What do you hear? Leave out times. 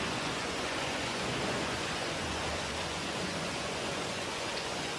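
Heavy rain falling steadily on roofs and street pavement: a dense, even hiss.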